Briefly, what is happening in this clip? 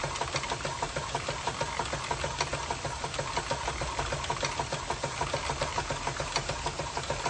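Jensen 75 toy steam engine running fast under a full head of steam, a steady rapid mechanical clatter of its piston and crank, with the whir of the belts and line shafts it drives.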